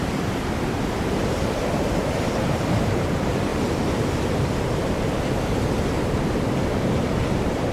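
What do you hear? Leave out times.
Ocean storm.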